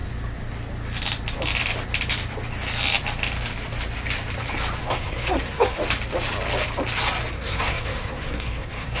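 Husky puppies nursing from their mother: faint short squeaks over soft, wet, noisy suckling sounds, starting about half a second in.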